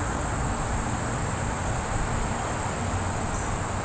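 Crickets trilling in one continuous high-pitched drone over a soft, even hiss of outdoor night ambience.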